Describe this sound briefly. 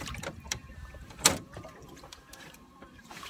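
A few knocks and clunks as the angler moves about and handles gear in a small fishing boat.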